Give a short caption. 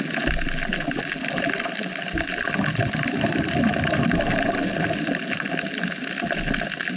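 Underwater sound on a coral reef: a steady, dense crackle of fine clicks over a wash of water noise.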